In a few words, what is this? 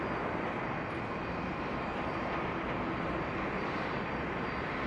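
jet engine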